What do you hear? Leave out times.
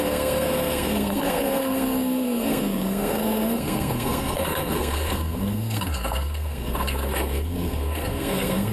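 Toyota Land Cruiser 60-series rally truck's engine, heard from inside the cabin while driven hard over sand. Its pitch climbs and drops again and again as it is revved and shifted, over constant road noise.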